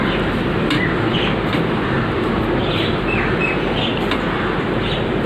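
Hands kneading chhena on a steel plate: soft rubbing with a few sharp clicks, the loudest about half a second in, over a steady background hiss. Several short high chirps come through.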